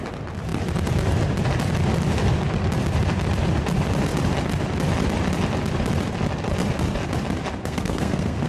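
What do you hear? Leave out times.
Fireworks barrage: a continuous rapid stream of aerial shell bursts and crackle with deep booms.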